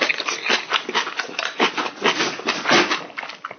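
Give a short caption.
A person eating spicy jjamppong noodles close to the microphone.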